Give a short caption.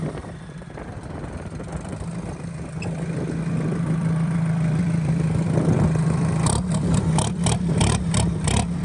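Mahindra tractor's diesel engine running steadily as it drives.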